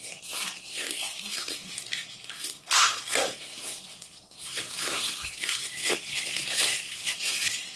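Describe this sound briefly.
Clear plastic bag crinkling and rustling as a handheld speaker mic with a coiled cord is worked out of it.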